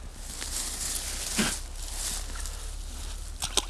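Steady wind noise on the microphone with dry reeds rustling on the bank, then near the end a short, sharp splash as a small pike is dropped back into the river.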